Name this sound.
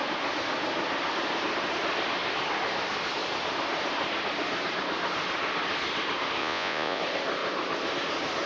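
steam whistle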